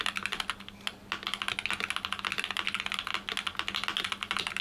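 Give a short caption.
Fast, continuous typing on a Keychron K4V2 mechanical keyboard with lubed and filmed Gateron Milky Yellow linear switches, a steel plate, tape mod and PE foam, and GMK keycaps.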